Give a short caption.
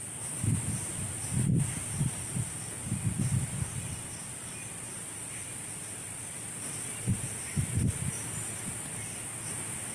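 Steady high-pitched drone of insects calling.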